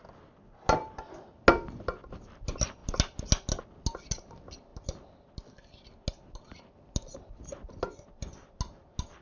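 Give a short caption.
A metal spoon clinking and scraping against a ceramic mixing bowl and a glass baking dish as a casserole mixture is scraped out and spread.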